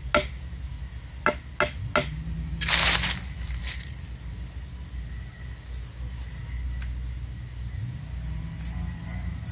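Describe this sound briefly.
Machete blade chopping at wood.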